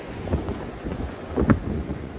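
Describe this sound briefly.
Blizzard wind buffeting the microphone in uneven gusts.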